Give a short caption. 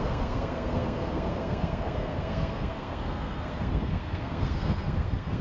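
Steady road and wind noise of a vehicle driving, heaviest in the low range, with no break.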